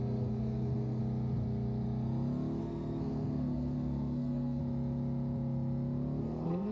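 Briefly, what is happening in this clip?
Honda Del Sol drag car's engine held at raised revs on the starting line.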